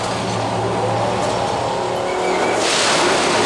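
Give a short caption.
Plasser & Theurer Dynamic Stopfexpress 09-4X track tamping machine at work: a steady engine drone under a broad mechanical noise.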